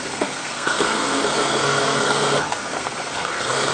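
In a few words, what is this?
dog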